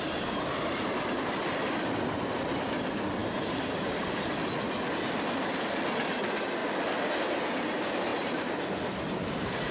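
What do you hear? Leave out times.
Freight cars of a passing manifest train (boxcars, tank cars and covered hoppers) rolling by close at speed: a steady, loud rumble and clatter of wheels on the rails that holds level throughout.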